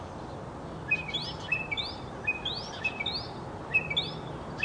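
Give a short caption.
Northern mockingbird singing: short bright phrases, each repeated several times before switching.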